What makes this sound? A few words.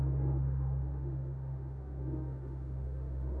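motor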